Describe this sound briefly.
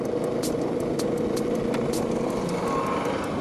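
TVS Apache RTR 200's single-cylinder engine running steadily at low speed, about 30 km/h, on a rough gravel road. Frequent irregular sharp ticks and rattles run over the hum as the bike crosses the loose stony surface.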